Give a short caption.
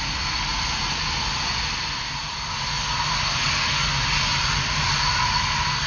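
Dassault Mirage 2000 fighter's single M53 turbofan running at taxi power: a steady high whine over a broad rush of jet noise.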